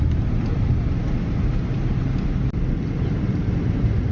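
Steady low cabin noise inside a Boeing 777 taxiing: its jet engines running at low power and the airliner rolling along the taxiway, heard from a window seat over the wing.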